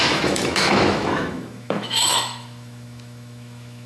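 Steel tool and overdrive parts clanking and clattering against each other as the puller and bearing separator are handled, ending in a ringing metallic clink about two seconds in. After that only a steady low hum remains.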